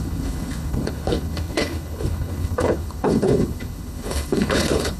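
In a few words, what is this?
wet soil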